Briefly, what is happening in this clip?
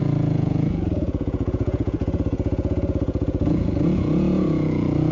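Yamaha WR250 enduro dirt bike engine being ridden on rough trail, its pitch rising and falling over and over as the throttle is opened and closed.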